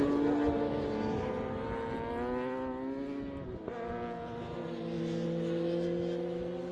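Racing motorcycle engines running hard on a circuit, their pitch gliding slowly up and down, cutting off suddenly near the end.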